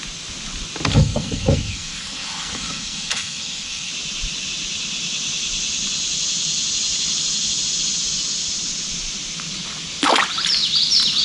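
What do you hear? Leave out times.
Water sloshing and splashing around a fishing kayak.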